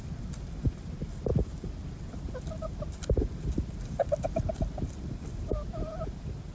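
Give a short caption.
Hens clucking in short low notes.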